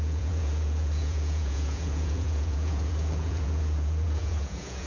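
Honda outboard motor running with the boat under way, its steady low drone over rushing wake water and wind. About four and a half seconds in the engine's steady note breaks off and the level dips briefly before a rougher engine sound resumes.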